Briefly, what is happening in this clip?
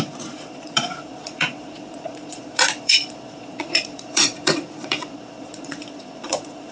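Two metal forks clicking and scraping against a square nonstick skillet as pork slices and ramen noodles are turned over: irregular clacks, some louder than others, with a faint steady hum underneath.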